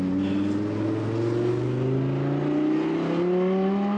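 Audi R8's naturally aspirated V10 running through a titanium valved exhaust, accelerating under load. The engine note climbs steadily in pitch for about four seconds, then holds.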